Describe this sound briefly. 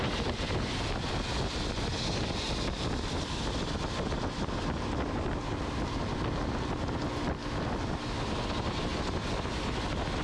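Steady wind rush buffeting the microphone of a camera on a Motolux MTX 125 motorcycle riding at speed on a wet road in rain, with the hiss of tyres and spray mixed in.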